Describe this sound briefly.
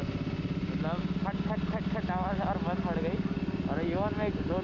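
Suzuki Gixxer 155's single-cylinder engine running under way, heard from the rider's position.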